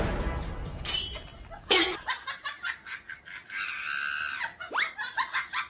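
People laughing in short bursts, with a few quick upward-sliding squeaks in the second half.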